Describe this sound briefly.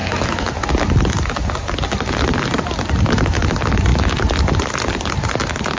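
Rain pattering close to the microphone in dense, irregular drops, over a low rumble of wind on the microphone.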